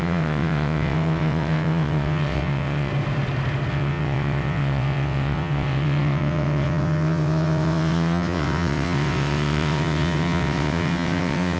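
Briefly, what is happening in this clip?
Motor vehicle engine running at high, fairly steady revs.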